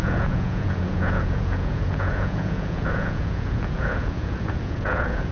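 Steady low rumble of wind and handling noise on a camera carried by someone walking, with a soft knock or scuff about once half a second in time with the walk.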